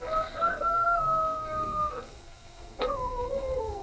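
Domestic pig whining: two long, high-pitched calls, the first held level for about two seconds, the second starting suddenly about three seconds in and falling in pitch.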